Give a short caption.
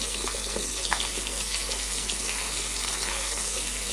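Floured trout fillets frying in hot oil in a frying pan.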